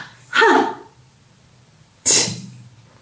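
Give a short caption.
A woman's voice sounding out isolated phonics sounds one at a time, about eight short breathy 'h' and clipped 't' sounds with pauses between, blending the letters of the word 'hut'.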